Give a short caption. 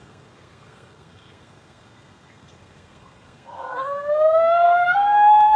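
Female coyote howls: four long drawn-out calls, each sliding up in pitch, holding.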